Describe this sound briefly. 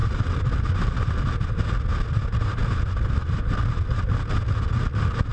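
Motorcycle cruising at a steady speed, heard from the pillion seat: a constant low rumble of engine, tyres and wind that does not rise or fall.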